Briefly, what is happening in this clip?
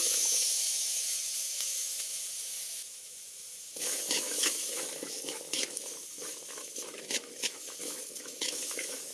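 Garlic, shallots and chilies sizzling as they are roasted in a pan.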